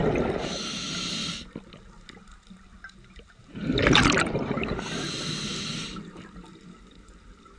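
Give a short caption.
A diver breathing through a scuba regulator underwater.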